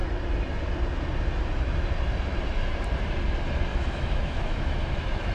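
Freight train passing, a steady noise heaviest in the low end.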